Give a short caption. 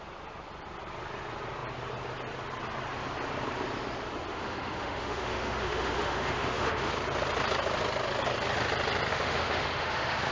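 Diesel train passing.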